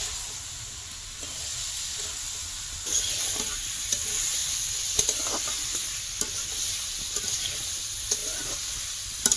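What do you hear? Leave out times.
Onions, green chillies and chilli powder sizzling in hot oil in an iron kadai, with scattered clicks of stirring.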